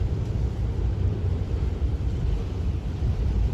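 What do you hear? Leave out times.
Low, steady engine rumble of a ferry.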